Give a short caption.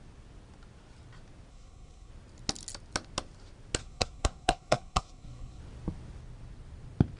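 Vacuum dust bin being emptied onto carpet: a quick string of sharp clicks.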